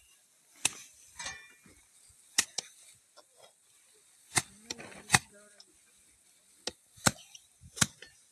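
Rice bundles being beaten by hand against the threshing floor to knock the grain loose: a dozen or so sharp whacks at uneven intervals.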